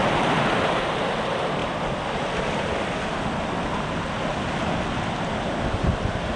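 Ocean surf breaking and washing over rocks, a steady rush of water, with wind noise on the microphone and a few low bumps near the end.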